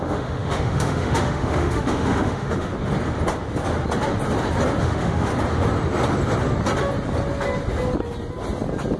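Passenger train running over a steel truss bridge: a steady rumble of wheels on rails, with frequent clicks and clacks.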